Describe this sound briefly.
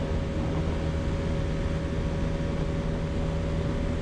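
Bajaj Dominar 400's single-cylinder engine accelerating hard at highway speed over heavy wind rush.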